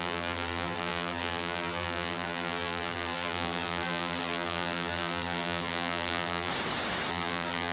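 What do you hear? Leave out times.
Waterfall and creek water rushing steadily over rocks.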